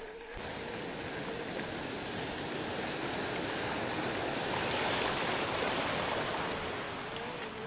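Electric mountain bike climbing: a steady whine from the e-bike's drive motor under a continuous rushing noise.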